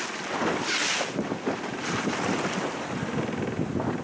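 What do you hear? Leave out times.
Wind buffeting the microphone over the wash of waves and water on the open sea, in uneven gusts.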